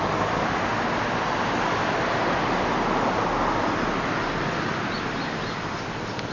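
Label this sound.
ambient noise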